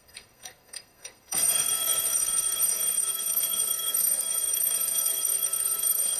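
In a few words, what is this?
alarm clock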